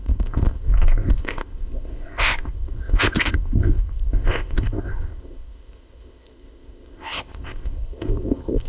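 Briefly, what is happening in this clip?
Low underwater rumble of water.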